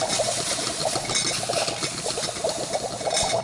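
Layered foley of a metal teapot on a stove: water bubbling and splashing onto the metal surface, with a dense run of small metal clinks and rattles.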